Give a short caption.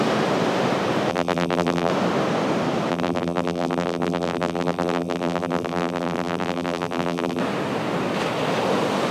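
Ocean surf washing onto a beach at low tide: a steady rush of breaking water that swells and eases gently in loudness.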